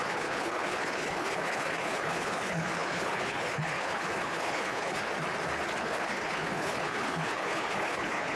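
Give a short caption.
Steady applause from a large crowd of parliament members clapping together, with the dense clapping sound of a big chamber.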